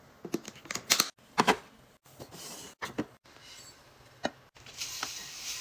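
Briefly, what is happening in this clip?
Dry food such as cereal and a brown powder poured into clear plastic and glass canisters, heard as three long rushing pours. Between the pours come scattered clicks and knocks of containers and lids being handled.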